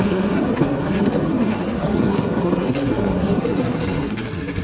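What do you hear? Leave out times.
Two narrow-gauge steam locomotives double-heading a short passenger train, running past with their carriages.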